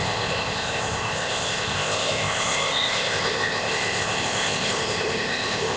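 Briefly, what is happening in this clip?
Double-stack container freight train rolling past close by: steady loud rumble of steel wheels on rail, with a few steady whining tones from the wheels above it.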